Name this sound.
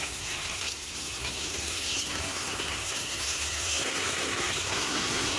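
watering can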